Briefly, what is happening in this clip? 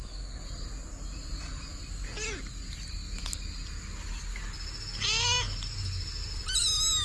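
Small kittens mewing.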